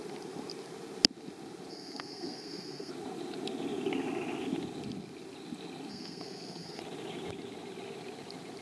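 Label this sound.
underwater water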